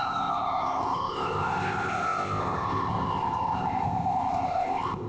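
Fire engine siren wailing over truck engine and road noise. Its pitch falls over about a second, climbs back up, then falls slowly for about three seconds before sweeping sharply up again near the end.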